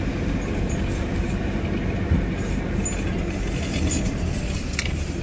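Steady engine and road rumble of a moving vehicle, heard from inside the cabin, with a faint knock about two seconds in.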